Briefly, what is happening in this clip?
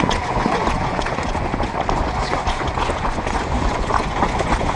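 Running footsteps crunching on gravel and dirt, a quick irregular patter of steps, with low rumble from movement and wind on the helmet camera's microphone.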